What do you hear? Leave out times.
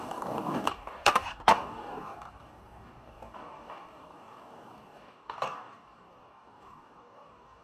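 Skateboard wheels rolling in two passes, with sharp clacks of the board.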